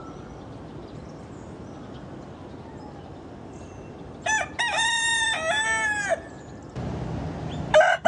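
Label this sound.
rooster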